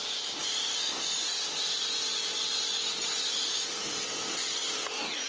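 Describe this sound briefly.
Handheld electric sprayer running, its small motor whirring with a steady hiss as it sprays soap solution onto an air conditioner's filter grille.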